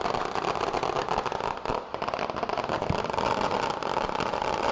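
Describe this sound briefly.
Firecrackers going off in a dense, unbroken crackle of rapid bangs, with a few louder single bangs standing out.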